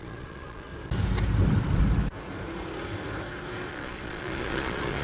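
Car driving, heard from inside the cabin: steady engine and road noise. A much louder low rumble starts about half a second in and cuts off suddenly about one and a half seconds in.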